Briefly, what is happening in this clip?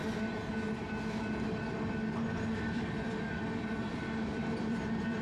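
BNSF grain train of covered hopper cars rolling past at steady speed: continuous rumble and clatter of steel wheels on rail, with a steady whine held over it.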